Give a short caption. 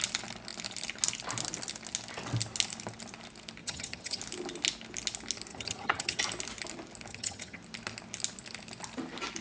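Water-soaked silica gel desiccant beads in a glass crackling and popping with rapid, irregular clicks, like popcorn, as they crack from the heat released when they take up water.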